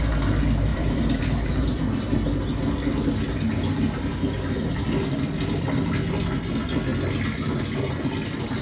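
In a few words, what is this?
pouring water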